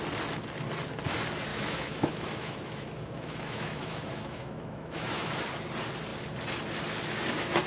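A silver mylar foil insulating sheet rustling and crinkling as it is handled and lifted out of a cardboard box, with a brief lull about four and a half seconds in.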